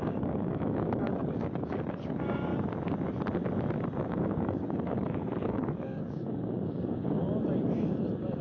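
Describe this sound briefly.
Riding noise from an electric kick scooter with a front hub motor: wind on the microphone and tyres on the road in a loud, steady rush.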